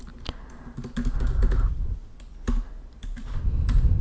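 Computer keyboard being typed on, keys clicking at an irregular pace.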